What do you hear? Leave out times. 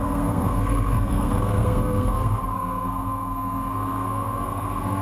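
Racing car engine at full race pace, heard from inside the open-topped cockpit, its pitch climbing and dropping as it runs up through the revs, shifts and brakes for corners.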